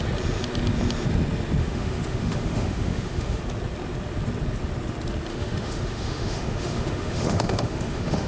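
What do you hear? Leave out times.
Wind buffeting the microphone of a camera mounted on a moving electric kick scooter, over road rumble from its tyres on asphalt, with scattered short knocks.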